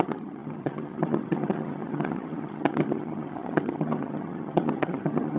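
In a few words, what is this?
fireworks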